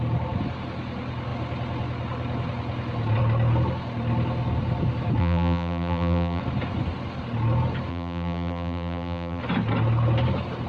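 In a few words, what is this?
backhoe loader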